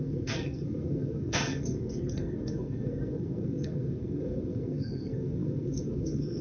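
A steady low hum of background noise, with a few faint light clicks and soft high squeaks over it.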